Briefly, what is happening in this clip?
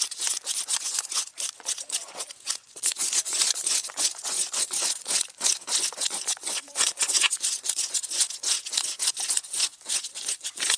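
Fish being scaled by hand: rapid, continuous rasping strokes of two scaling tools scraping scales off whole fish on wooden chopping boards.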